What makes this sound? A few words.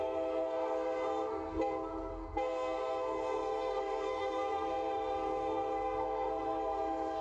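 train horn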